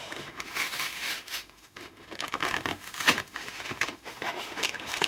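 Torn foil Pokémon booster pack wrapper crinkling and rustling as cards are pulled out and handled, with irregular sharp crackles, the loudest a little past the middle.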